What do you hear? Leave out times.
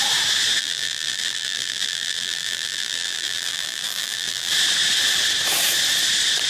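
Steady chorus of insects trilling continuously.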